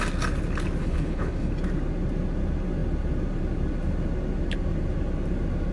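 Steady hum of a car's air conditioning and idling engine, heard inside the cabin. Two faint short ticks come in the second half.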